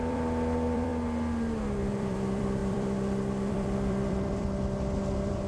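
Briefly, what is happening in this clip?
A motor vehicle's engine running steadily.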